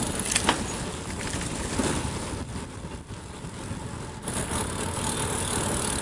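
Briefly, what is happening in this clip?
Riding noise from a crossbike on city roads: tyre and road rumble with wind on the microphone, the bike rattling, and a couple of sharp clicks over bumps.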